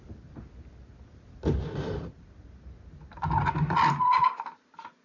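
Handling noise from a diecast model car on a tabletop: a short scuff about one and a half seconds in, then a louder scrape with a squeak and a few small clicks as the model is turned around on the surface.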